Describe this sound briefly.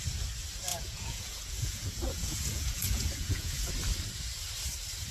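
Wind buffeting the microphone, a steady low rumble.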